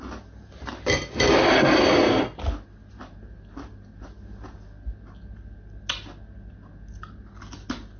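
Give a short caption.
A ginger cookie being bitten and chewed, with short crunches scattered through.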